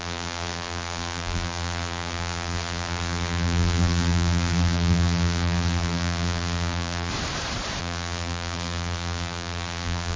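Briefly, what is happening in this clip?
Heavy rain pouring steadily onto wet cobblestones and puddles.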